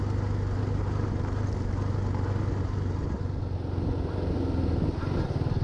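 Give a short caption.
Motorcycle engine running under way.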